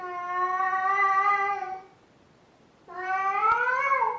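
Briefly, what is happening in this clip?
Elderly domestic cat yowling loudly after a meal, in four long, drawn-out calls with short pauses between.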